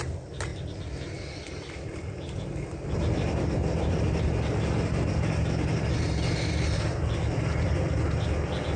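Insects chirping at dusk: a high, steady pulsed chirp repeating about twice a second. Underneath is a low rumble that rises about two and a half seconds in, with a few clicks near the start.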